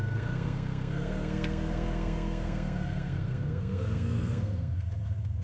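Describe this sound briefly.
Side-by-side UTV engines running at low revs as the rigs crawl up a steep dirt trail.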